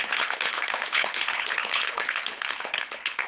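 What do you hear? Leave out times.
Audience applauding.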